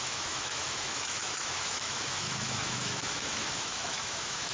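Chopsticks picking at a crispy deep-fried fish, with a few light clicks about one and a half seconds in, over a steady background hiss.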